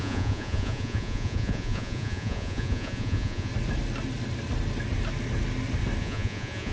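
Vegetables and udon noodles crackling faintly in a hot stainless steel pan, over a steady low hum.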